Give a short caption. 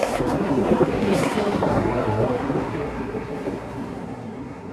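City bus driving past close by.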